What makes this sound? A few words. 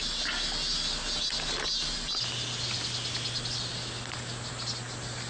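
cicada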